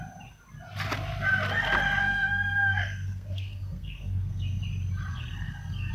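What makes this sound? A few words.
rooster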